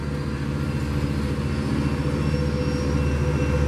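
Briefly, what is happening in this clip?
A Metrolink diesel-hauled commuter train passing at speed.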